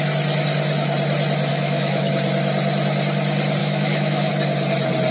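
Lamborghini Huracán V10 engine idling steadily, a constant low hum over exhaust hiss.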